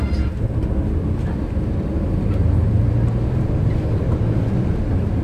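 Steady low engine and road rumble heard from inside a moving city bus, the engine's hum growing louder for a second or so about halfway through.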